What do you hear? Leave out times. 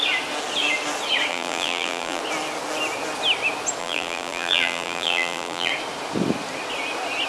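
Bees working a flowering holly tree: a faint hum with the drone of single bees passing now and then, under many short high bird chirps. A few brief low thumps.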